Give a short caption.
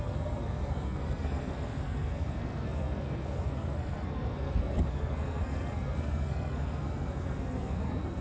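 A steady low rumble with a constant hiss over it, from vehicle engines running close by.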